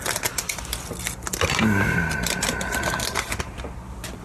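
Pokémon trading cards and a foil booster-pack wrapper being handled: a run of small sharp clicks and rustles, the loudest a little under two seconds in.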